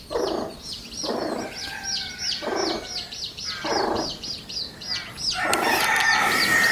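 Baby chicks peeping steadily, about four high cheeps a second, while the hen sheltering them clucks low in short bursts about once a second. About five and a half seconds in, a rooster crows for roughly two seconds.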